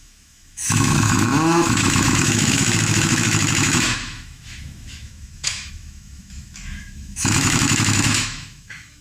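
Pneumatic impact wrench hammering on a nut: one run of about three seconds, then a short burst of about a second, followed by a sharp click near the end.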